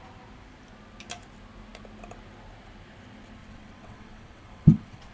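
A small metal blade tool scraping and picking leftover broken display glass off a phone's metal mid-frame: a few faint sharp clicks, then one louder dull knock near the end.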